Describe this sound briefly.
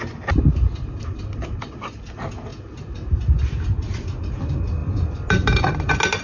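Clattering of a metal utensil against a frying pan and plate as cooked haddock fillets are lifted out and plated.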